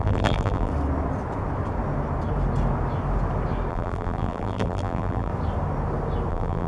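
1959 Edsel Ranger's 292 V8 idling steadily while warming up after a cold start, with a few sharp clicks; the engine has an exhaust leak.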